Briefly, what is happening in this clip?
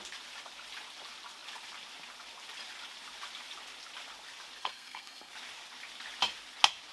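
Hammer forging an iron pan.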